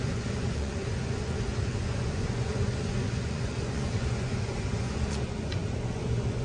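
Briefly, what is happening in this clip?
John Deere 9760 combine running steadily while harvesting corn, heard from inside the cab as an even, loud hum of engine and threshing machinery.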